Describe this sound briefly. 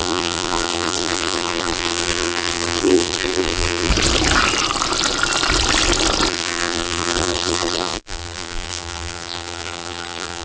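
Thick chicken and palm-fruit stew simmering in a metal pot as a metal spoon stirs through it.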